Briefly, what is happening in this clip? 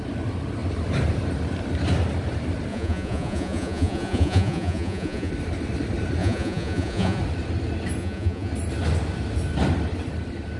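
Freight train of enclosed autorack cars rolling past: a steady rumble of steel wheels on rail.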